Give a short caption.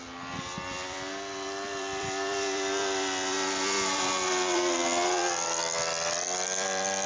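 Saito FA-82 Golden Knight four-stroke glow engine of a Super Decathlon model plane in flight, running steadily with propeller buzz.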